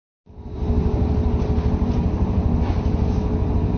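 Steady low mechanical rumble with a constant hum in it, starting suddenly about half a second in.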